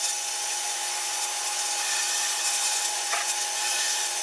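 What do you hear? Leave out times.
Blast gun of a vapor blast cabinet spraying against a steel bracket: a steady hiss.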